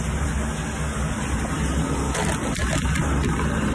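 Shower water running with a steady hiss, with a few short knocks and clicks in the second half.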